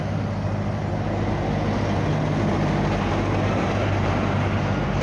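Vehicle engine running close by in street traffic: a steady low hum that grows a little louder around the middle.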